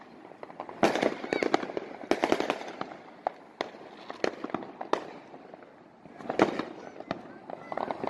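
Fireworks going off: clusters of sharp bangs and crackles, with a short lull past the middle and another quick volley near the end.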